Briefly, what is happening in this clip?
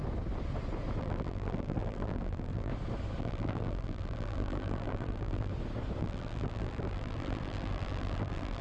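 Loud, steady wind noise on the microphone: a deep, even rushing with no distinct events.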